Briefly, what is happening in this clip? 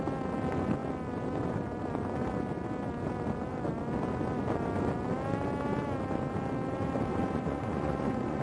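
Parrot Disco fixed-wing drone's electric motor and propeller buzzing steadily in flight, its pitch sagging and rising a few times, over a constant rush of wind.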